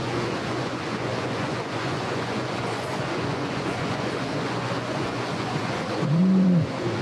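Steady rushing noise, over which a man gives one short hummed "mm" of enjoyment, rising then falling in pitch, about six seconds in, as he chews a mouthful.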